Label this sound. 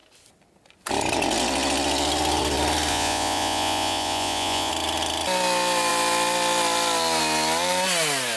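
chainsaw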